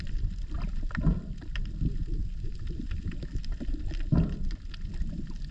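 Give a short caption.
Underwater sound through an action camera's microphone while freediving: a steady low rumble of moving water.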